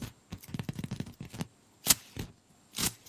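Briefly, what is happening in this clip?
Giant polyurethane foam squishy toy squeezed and scratched by hand close to the microphone.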